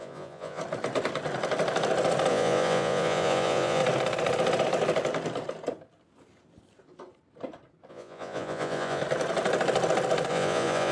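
Domestic sewing machine stitching through a gathered elastic waistband in two runs, each speeding up and then slowing to a stop, with a short pause between them about halfway through.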